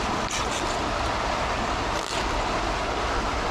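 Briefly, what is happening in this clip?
A few light clicks and ticks from a spinning reel and line being handled and untangled, over a steady outdoor hiss.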